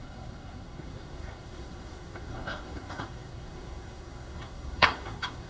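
Lab glassware being handled and set down on a benchtop: a few soft handling noises, then a sharp glass clink about five seconds in followed by two lighter taps.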